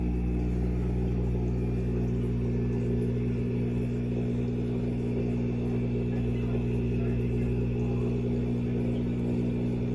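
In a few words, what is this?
air pump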